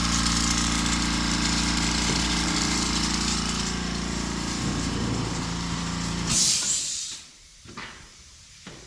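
Small portable air compressor running steadily, pressurizing new copper water lines for an air pressure test at about 90 psi. About six and a half seconds in it stops with a short hiss of air, and a few faint knocks follow.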